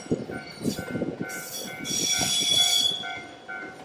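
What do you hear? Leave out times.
A JR 383-series limited express Shinano train pulling in, its wheels clattering over rail joints and points.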